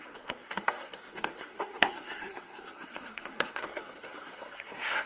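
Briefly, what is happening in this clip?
Hand screwdriver backing screws out of the plastic back cover of an extension board.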